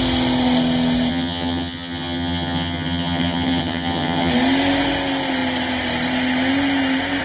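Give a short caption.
T.8 Tomcat, a New Holland pro stock pulling tractor, with its turbocharged diesel running hard under full load on a pull.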